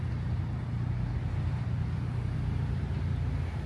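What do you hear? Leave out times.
A steady low engine rumble that holds unchanged throughout.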